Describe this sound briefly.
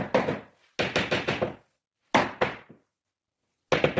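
Rubber mallet with a cloth-wrapped head tapping a replacement floor plank down into place.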